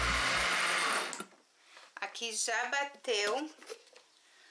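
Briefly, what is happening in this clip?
Countertop blender running at medium speed through a thin liquid batter of egg, oil, carrot and sugar.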